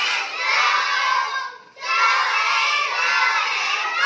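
A class of young children shouting together in two long phrases, with a short break about two seconds in.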